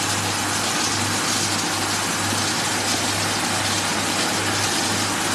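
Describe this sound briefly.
Small animal-feed processing line running: the electric-motor-driven feed mixer, screw conveyor and pellet mill give a steady low hum under a constant rushing machine noise.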